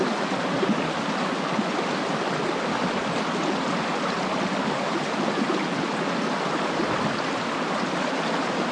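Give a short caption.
Shallow forest stream flowing over stones, a steady rush of water with small splashes and gurgles.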